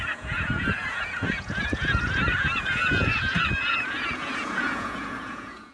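A flock of birds calling, many short overlapping calls, over wind rumbling on the microphone; it fades out near the end.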